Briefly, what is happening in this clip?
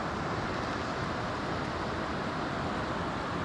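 Steady, even rush of surf and wind at the water's edge.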